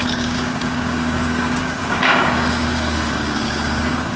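Engine idling steadily, heard from inside a vehicle cab, with a single knock about two seconds in.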